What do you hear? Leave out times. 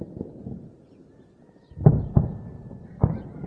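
Distant gunfire and explosions from an armed clash: four heavy reports with rumbling echoes.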